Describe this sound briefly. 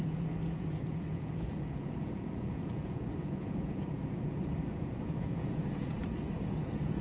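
Cabin noise of an Airbus A321 taxiing, heard from a window seat over the wing, with its CFM56 turbofans at idle: a steady low rumble.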